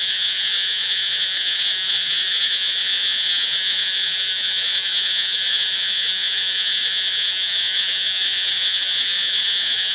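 Steady chorus of insects: a continuous high-pitched drone with no breaks or changes.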